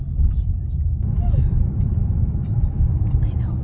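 Road and engine noise heard inside a moving car's cabin: a steady low rumble while it is being driven.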